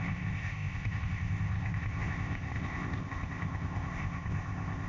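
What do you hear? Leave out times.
Racing kart engine heard from onboard at racing speed, its pitch slowly climbing on the throttle and falling off into corners several times.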